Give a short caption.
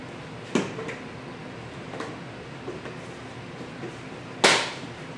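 Kitchen handling knocks.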